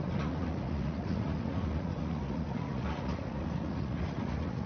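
Mini amusement-park train running along its track, heard from on board: a loud, steady rumble with a few light clicks from the wheels.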